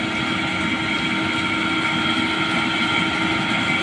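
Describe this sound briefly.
Tubewell irrigation pump motor running with a steady, even hum, and water gushing from its outlet pipe into a concrete tank.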